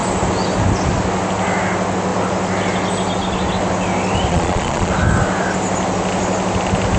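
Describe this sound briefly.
Outdoor nature ambience with bird calls over a steady hiss and low hum.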